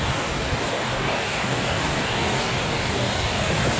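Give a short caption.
Wind buffeting the microphone over a steady rush of rough sea and breaking waves.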